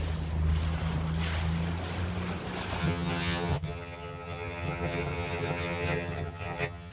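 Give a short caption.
Motorboat engine running under way, a steady low hum with wind and water noise.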